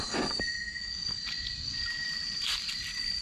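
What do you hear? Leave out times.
Insects calling with steady high-pitched trills, several tones at once.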